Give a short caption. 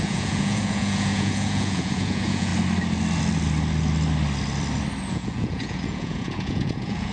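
John Deere 8520 tractor's six-cylinder diesel engine working hard while pulling a five-furrow reversible plough through the soil. The engine note dips and recovers a few times, with a steady rush of noise underneath.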